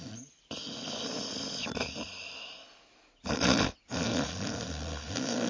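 People making exaggerated pretend snores, a few long rough breaths with short breaks between them.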